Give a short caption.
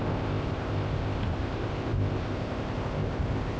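Steady rush of falling water in a mountain gorge, a dense even noise.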